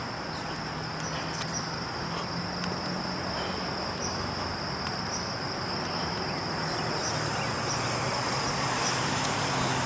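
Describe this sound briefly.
A steady high-pitched insect chorus trilling over the even hum of distant road traffic.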